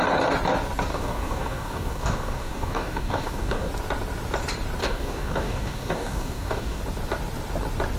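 Metal on metal: a brief clatter at the start, a second smaller knock, and a ring that fades over a couple of seconds. After that, scattered light clicks and taps as small metal hydraulic valve parts and a hand tool are handled.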